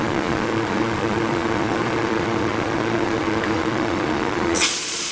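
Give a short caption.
Electric trains on the Northeast Corridor: first a steady hum from an electric train.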